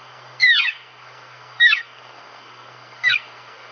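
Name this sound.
elk call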